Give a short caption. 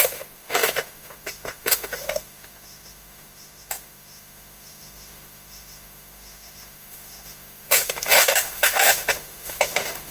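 An insect chirping in a steady run of high, evenly spaced pulses.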